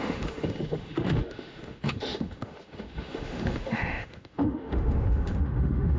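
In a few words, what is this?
outboard motor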